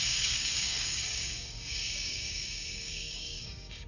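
Carbonated Faygo Fireworks soda hissing as the screw cap of its plastic bottle is loosened, the pressure escaping in a loud hiss that starts suddenly, breaks off briefly after a couple of seconds, then comes again and fades out.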